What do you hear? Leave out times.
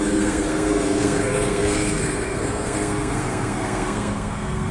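Steady drone of vehicle traffic.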